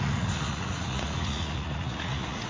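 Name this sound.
car engine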